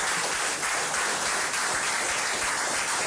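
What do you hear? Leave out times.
Applause: many hands clapping in a dense, steady wash that holds at an even level throughout.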